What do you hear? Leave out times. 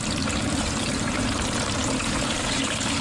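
Sweet potato strips and peels deep-frying in hot oil.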